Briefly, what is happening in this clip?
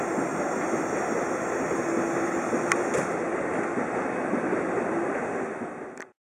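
Diesel locomotive at close range.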